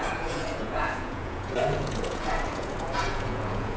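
Thick dosa batter being handled in steel pots: soft wet plops and light knocks of the vessels, with one sharper knock a little under two seconds in, under a faint voice and a low steady hum.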